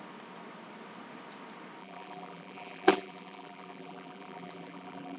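A single sharp computer mouse click about two and a half seconds in, over faint steady room hiss, with a few very faint ticks elsewhere.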